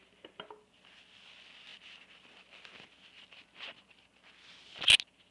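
Tissue paper rubbing and wiping against a drinking glass, a soft scrubbing rustle with a few small clicks, then one sharp loud knock near the end.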